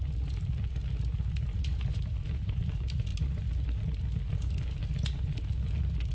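Wind buffeting the microphone of a camera mounted high on a fishing boat, a loud, uneven low rumble, with scattered light ticks and knocks.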